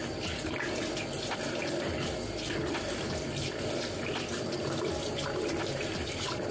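Bathroom sink tap running in a steady stream while a face is rinsed under it, with scattered small splashes as hands scoop and rub water over the face.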